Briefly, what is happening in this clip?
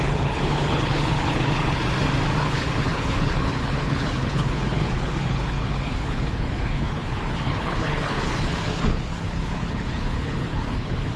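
Road traffic: cars passing on a nearby road.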